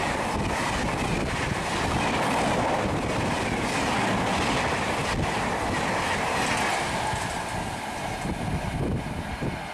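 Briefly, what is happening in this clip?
Train horn sounded in two long blasts.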